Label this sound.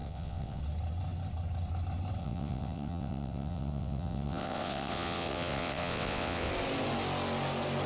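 car engine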